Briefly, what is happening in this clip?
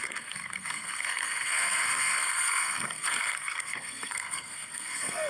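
Plastic bag rustling and crinkling as moist soil is scooped and poured into it, with scattered small clicks and taps.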